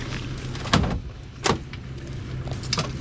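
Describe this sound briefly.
Boat's outboard engines idling with a steady low hum. A few sudden knocks and thuds cut in.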